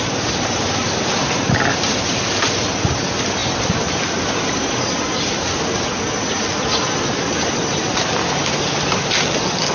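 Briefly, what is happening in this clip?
Insects shrilling in one steady, high, unbroken tone.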